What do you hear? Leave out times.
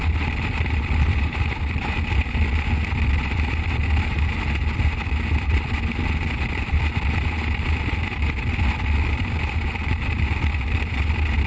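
Motorcycle cruising at highway speed: a steady engine drone mixed with wind and road rush, unchanging throughout.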